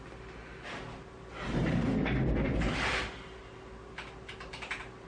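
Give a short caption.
Computer keyboard and mouse being clicked a few times over a steady faint hum.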